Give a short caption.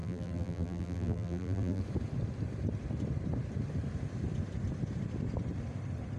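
Steady low rumble of a boat engine out on the river, mixed with wind buffeting the microphone.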